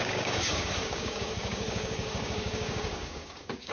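Motor vehicle engine idling with an even low throb, fading out over about three seconds.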